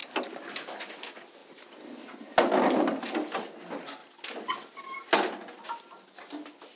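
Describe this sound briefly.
Handling noise of a handheld phone camera being picked up and carried, mixed with irregular knocks and clatter of classroom chairs and desks.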